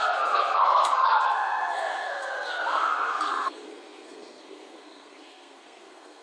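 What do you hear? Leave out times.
Emergency-vehicle siren wailing.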